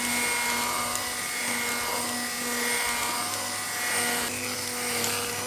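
Handheld immersion blender running steadily in a stainless steel pot of thick cooked milk pudding, a constant motor whine at one pitch. It is blending the starch-thickened custard smooth.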